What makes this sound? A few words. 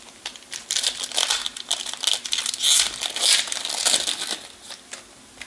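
card pack wrapper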